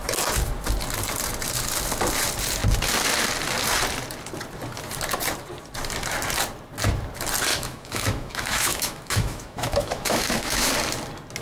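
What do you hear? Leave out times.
Cardboard hobby box of 2023 Bowman Draft jumbo packs being opened, and its foil-wrapped card packs crinkling and rustling as they are pulled out and set down, with light knocks of packs and box on the table.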